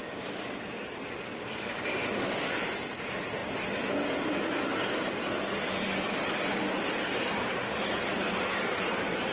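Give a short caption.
Intermodal freight train's well cars rolling past, a steady rumble and rattle of steel wheels on the rails.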